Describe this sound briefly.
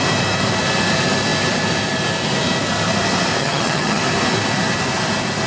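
Helicopter in cruising flight, heard from inside the cabin: a steady rushing drone of engine and rotor with a thin, steady high whine on top, unchanging throughout.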